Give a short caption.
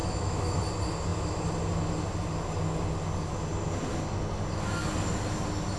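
Duewag B80C Stadtbahn light-rail car running on the track: a steady low rumble with a faint high whine over it.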